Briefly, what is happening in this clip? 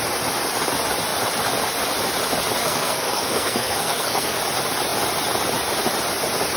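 Waterfall pouring down a rock face and splashing onto the rocks below: a loud, steady rush of falling water.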